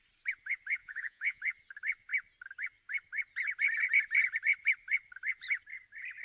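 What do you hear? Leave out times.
Bee-eaters calling in short, rolling calls repeated in quick succession.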